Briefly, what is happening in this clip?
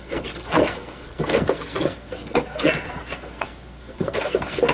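Irregular knocks, scrapes and rubbing as a Zenith Transoceanic portable radio's cabinet is handled and its chassis worked loose, the chassis hanging up on the broken power-cord reel.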